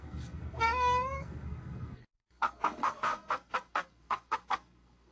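A cat meows once, briefly, over a low background hum. Then, after a cut, chickens cluck about ten times in a quick, even run.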